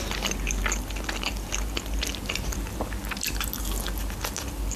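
Close-miked mouth sounds of a person eating: chewing and biting into a slice of meat pizza, with many small, sharp wet clicks.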